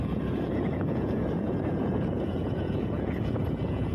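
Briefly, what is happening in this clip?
Small motorbike engine running at a steady road speed, with wind buffeting the microphone.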